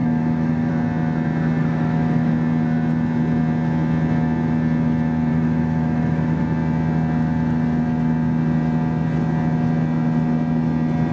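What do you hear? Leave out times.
Airbus A320 cabin noise in flight: the steady drone of its IAE V2500 turbofan engines and the airflow, with a low, constant hum.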